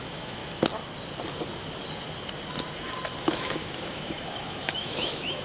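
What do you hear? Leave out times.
Green chillies being destemmed by hand over a steel tray: scattered small snaps and clicks at irregular times as stems are broken off, over a steady high insect drone and a few short bird chirps.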